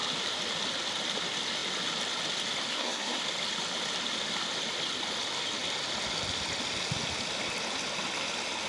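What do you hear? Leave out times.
Shallow stream rushing over rocks and stones, a steady, even rush of water.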